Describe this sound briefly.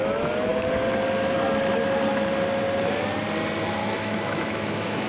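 Electric motor and propeller of a radio-controlled F4U Corsair model running on the ground, its whine rising and falling in pitch several times.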